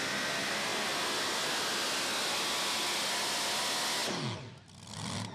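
Supercharged engine of a super modified two-wheel-drive pulling truck running flat out at full throttle under load, a loud steady scream. About three and a half seconds in, the throttle comes off and the revs fall away quickly as the pull ends.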